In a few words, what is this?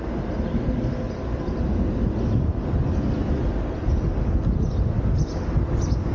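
wind noise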